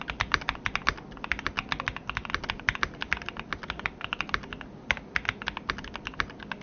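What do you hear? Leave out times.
Typing on a CIY GAS67 gasket-mount mechanical keyboard.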